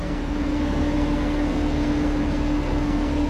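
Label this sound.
truck engine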